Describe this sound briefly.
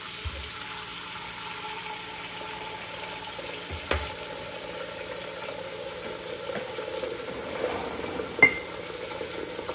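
Tap water running steadily into a large cooking pot.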